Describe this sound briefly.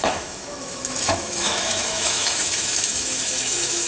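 Breville BOV800XL Smart Oven's end-of-cycle alert.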